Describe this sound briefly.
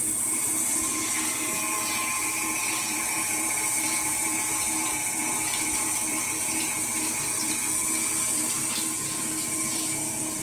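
Electric stand mixer running steadily: an even motor whir with a faint hum.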